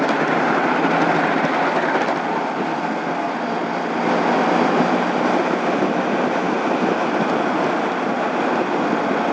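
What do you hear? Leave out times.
Steady wind and road noise from a Honda ST1100 motorcycle cruising at freeway speed, with its V4 engine running evenly underneath.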